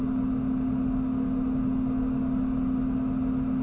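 A steady low hum with one constant tone over a faint rumble, even throughout.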